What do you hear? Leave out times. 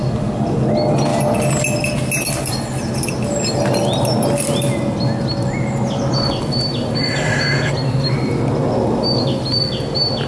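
Small songbirds chirping in woodland.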